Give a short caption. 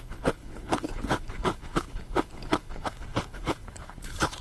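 Chewing a mouthful of frozen matcha powder.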